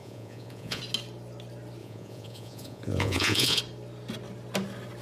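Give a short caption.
Hard plastic parts clinking and knocking against the glass of a small aquarium tank as they are handled and lifted out.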